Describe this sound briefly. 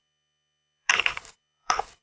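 Typing on a mechanical keyboard: sharp keystroke clicks in short, irregular bursts of one to several keys, with silent gaps between.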